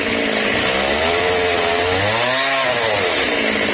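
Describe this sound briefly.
Two-stroke chainsaw cutting into a trembesi (rain tree) log, its engine speed rising and falling over and over.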